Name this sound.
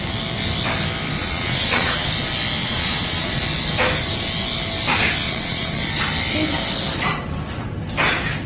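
hair clippers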